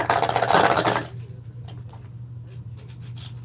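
Two Beyblade spinning tops clattering and grinding against each other and the plastic Beyblade Burst stadium, a dense rapid rattle. It drops off sharply about a second in, leaving scattered light clicks as the tops spin on.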